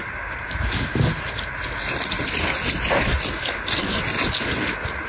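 Slime being squeezed and pulled apart by hand, giving faint, irregular sticky clicks and crackles.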